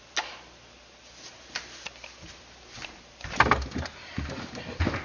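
Refrigerator door opened about three and a half seconds in, followed by a run of clicks and knocks, after a lone click near the start.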